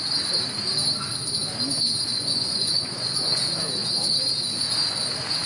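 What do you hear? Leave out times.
Cicada buzzing: one loud, steady, shrill drone with no pulsing.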